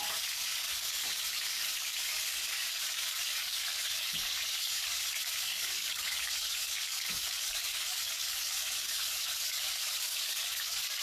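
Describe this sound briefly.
Fish steaks frying in hot oil in a pan.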